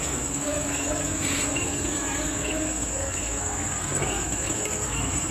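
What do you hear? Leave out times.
Water trickling and pouring steadily into a small ornamental fish tank, with a thin, steady high-pitched whine above it.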